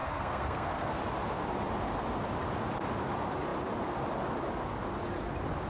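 Steady low outdoor background noise with one short knock about halfway through.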